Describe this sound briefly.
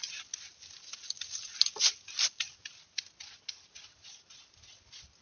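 A paintbrush loaded with a hot tar mixture of used motor oil and diesel, worked in short strokes over a rough wooden beam.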